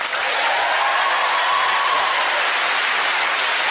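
Studio audience applauding a panellist's introduction, the clapping steady and even.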